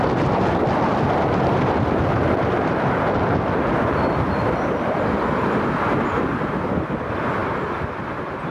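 Jet engines of a departing Boeing 777-300 at takeoff power as it climbs away, a steady, loud rushing noise that slowly fades.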